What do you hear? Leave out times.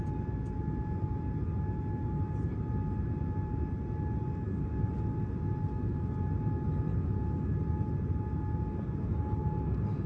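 Boeing 787 cabin noise heard from a window seat over the wing on final approach, flaps extended: a steady low rush of engines and airflow with a steady high whine over it.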